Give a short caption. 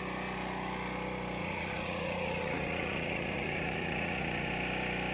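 Briggs & Stratton single-cylinder lawn mower engine running steadily. The engine was earlier run without oil: its cylinder walls are scored and the piston has almost a quarter inch of side-to-side slop.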